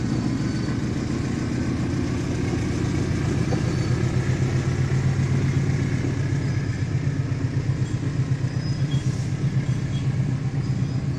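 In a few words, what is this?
freight train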